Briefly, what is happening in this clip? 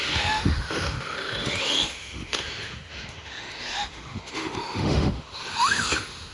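Brushless electric RC monster trucks (Traxxas Stampede 4x4) driving on concrete: the motor whine rises and falls as they throttle up and off, over tyre noise on the pavement. A few sharp knocks come from the trucks hitting and landing on the ramps.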